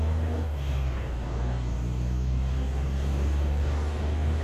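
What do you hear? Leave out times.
Kenworth dump truck's diesel engine pulling through town, its low note dropping and picking up again several times as it changes gears.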